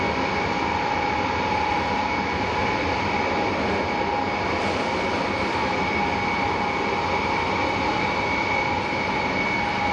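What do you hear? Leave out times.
Tupolev Tu-154M's three Soloviev D-30KU-154 turbofans running as the airliner taxis, a broad jet rumble with a high whine.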